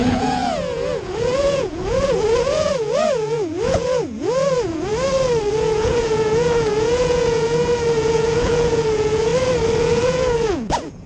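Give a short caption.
Mini FPV racing quadcopter's brushless motors (ZMX Fusion 2206-2300kv) whining with throttle.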